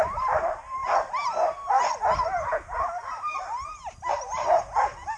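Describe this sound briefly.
A team of sled dogs barking, yipping and whining excitedly, many dogs at once in a continuous chorus.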